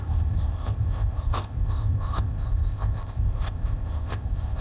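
Knife blade shaving thin curls off a dry kindling stick to make a feather stick: a series of faint, short scraping strokes, roughly one every half second to second.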